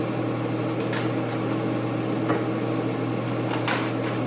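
Steady low hum of a kitchen appliance motor or fan, with a few light clicks as a plastic mushroom container is handled.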